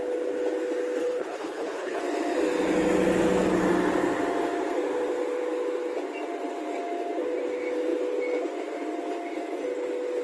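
Railway level-crossing alarm sounding a two-tone high-low signal, each tone held about a second, while KAI economy passenger coaches of the Bengawan train run past with a steady rolling rumble of wheels on rail. A deeper rumble swells about two and a half seconds in and fades by five.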